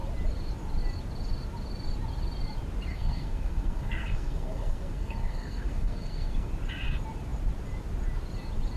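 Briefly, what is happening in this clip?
Bush birds calling.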